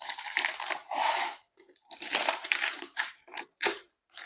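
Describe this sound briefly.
Fresh banana leaves crackling and rustling as hands fold and press them down into an aluminium pot to line it, in irregular crunchy bursts.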